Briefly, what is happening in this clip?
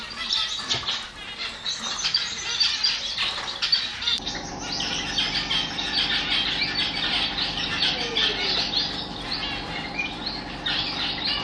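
Society finches (Bengalese finches) chirping, a dense, continuous stream of short high calls.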